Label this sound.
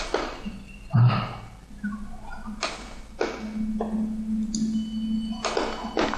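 computer mouse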